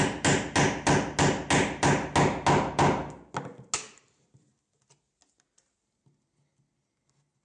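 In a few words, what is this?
chisel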